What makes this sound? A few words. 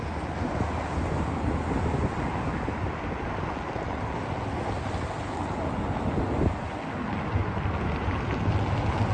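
wind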